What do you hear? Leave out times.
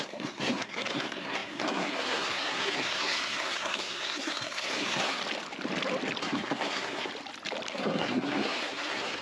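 A black plastic unhooking mat being dunked and swished in river water to wet it: water sloshing and splashing with the wet mat rustling.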